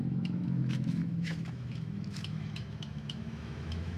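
A wire brush and a hand tool scraping paint, softened with paint remover, off a Honda CB motorcycle engine's cylinder head: irregular scratches and sharp clicks of metal on metal, over a steady low hum.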